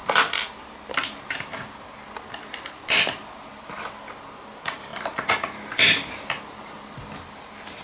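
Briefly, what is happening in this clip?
Plastic K'nex rods and connectors clicking as they are snapped together and set down on a wooden table: irregular sharp clicks, with a handful of louder snaps spread through.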